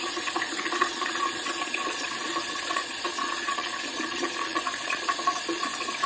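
Bathroom sink tap running steadily, with faint scratchy strokes of a disposable Bic razor over lathered stubble.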